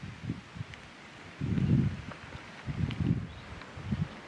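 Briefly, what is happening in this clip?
Irregular low rustles and soft thuds of movement close to the microphone in dry bush, with a few sharp clicks and a few faint, brief bird chirps.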